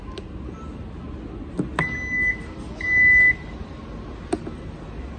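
Warning chime of a 2021 Hyundai Santa Fe's power tailgate as the motorised tailgate starts to close: two short high beeps about a second apart, the second louder. A few light clicks come before and after them.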